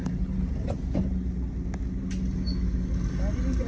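Car engine running steadily, heard from inside the vehicle, with scattered sharp clicks and a few short calls near the end.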